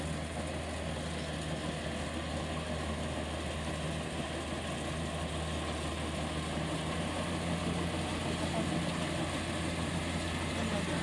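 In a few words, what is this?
combine harvester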